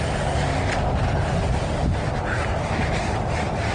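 A paper towel wiping and rubbing along a white window box, with a few faint brushing strokes and one soft bump about two seconds in, over a steady low outdoor rumble.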